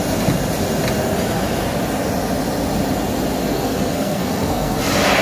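STD-2030ATC CNC router with an automatic tool-change spindle, running with a steady mechanical drone just after start-up. A short hiss sounds about four and a half seconds in.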